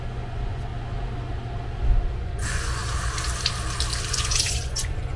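Automatic sensor faucet running for about two seconds, water splashing over a hand and into a small washbasin, then shutting off. A dull thump comes just before the water starts, over a steady low hum.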